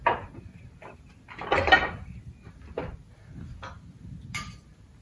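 A few scattered short clinks and knocks of climbing gear being handled, with the loudest, a brief rattle, about two seconds in.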